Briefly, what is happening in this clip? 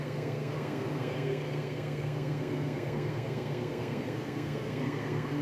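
Steady low hum of a stationary E6 series Shinkansen train standing at the platform, its onboard equipment running.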